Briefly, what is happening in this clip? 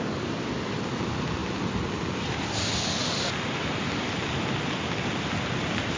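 Steady rushing of a swollen mountain stream in flood, mixed with wind buffeting the microphone.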